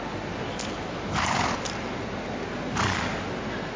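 A horse blowing out through its nostrils twice, about a second and a half apart: two soft, noisy snorts. A faint click comes shortly before the first.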